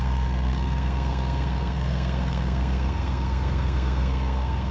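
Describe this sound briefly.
Sonalika DI-35 tractor's three-cylinder diesel engine running steadily under load as it pulls a trolley heaped with sand through loose sand.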